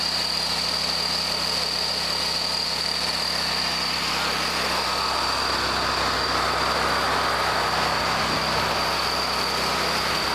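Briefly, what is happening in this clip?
Gasoline engine of a cart-mounted pressure washer running steadily, with a steady high whine.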